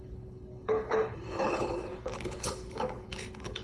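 A small glass jar being wiped dry with a microfiber towel: two sharp knocks about a second in, then cloth rubbing on the glass, and scattered light clicks and taps near the end.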